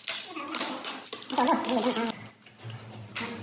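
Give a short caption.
Plywood pieces knocking and clattering as they are handled and set down on a plywood panel.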